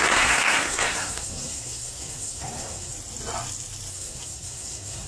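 Diced hotdogs and mixed vegetables sizzling in oil in a wok while a wooden spatula stirs them; the loud sizzle drops off about half a second in to a faint frying hiss.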